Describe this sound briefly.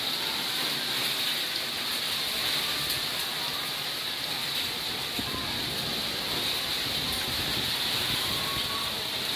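Hailstorm: heavy rain mixed with hailstones falling in strong wind, a steady dense rushing noise.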